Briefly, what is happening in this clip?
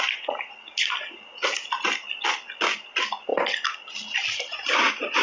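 Close-miked wet chewing and lip-smacking of a soft cupcake coated in matcha powder.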